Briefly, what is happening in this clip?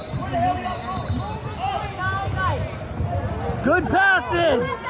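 Basketball being dribbled and sneakers squeaking on a hardwood court, with spectators' voices and shouts echoing in a large gym.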